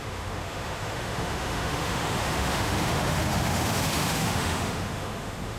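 Sea waves washing over rocks along a rocky shore. One wave swells, breaks loudest about four seconds in with a bright hiss of foam, then drains back.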